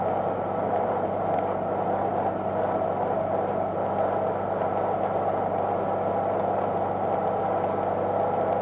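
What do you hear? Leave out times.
Tractor engine running at a steady, constant speed while driving a PZ drum mower. The note stays even throughout.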